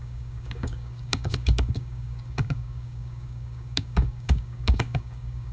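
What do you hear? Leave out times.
Typing on a computer keyboard: irregular bursts of key clicks with short pauses between them, over a steady low hum.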